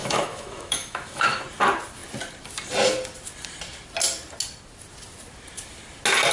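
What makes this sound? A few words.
angle grinder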